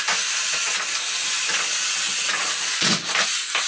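The battery-powered motor and 3D-printed plastic Nautilus-gear train of a small quadruped walking robot run with a steady whir, with a click just after the start. About three seconds in there is a loud clatter as the robot is lifted off the table.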